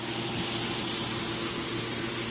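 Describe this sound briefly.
Engine-driven machine running steadily.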